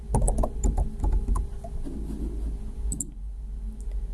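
Computer keyboard being typed on, a quick run of keystrokes in the first second and a half, then a mouse click about three seconds in, over a faint low hum.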